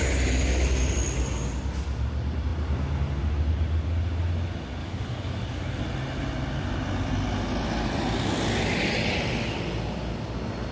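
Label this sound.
truck engine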